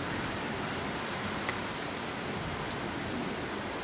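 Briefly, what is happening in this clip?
Steady rain falling in a thunderstorm, with a few faint drop ticks.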